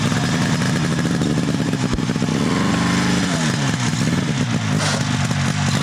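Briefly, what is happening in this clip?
Two-stroke snowmobile engine running, revving up and down several times as the machine pulls away through snow.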